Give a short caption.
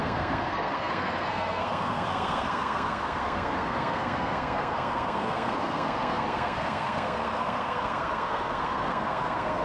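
Airbus A350 airliner's twin jet engines as it flies low overhead on landing approach: a loud, steady roar.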